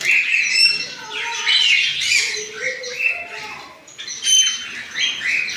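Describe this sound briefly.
Small caged finches, a colony of long-tailed finches, chirping and calling.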